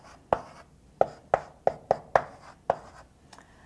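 Chalk writing on a blackboard: a string of short, sharp taps and scrapes as the chalk strikes and drags across the board, about eight strokes spread irregularly over the first three seconds, thinning out near the end.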